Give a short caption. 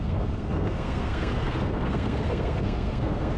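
Wind rushing over the microphone from a moving intercity bus, mixed with the bus's road and engine noise at highway speed; loud and steady throughout.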